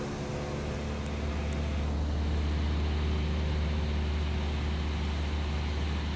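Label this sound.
airplane engine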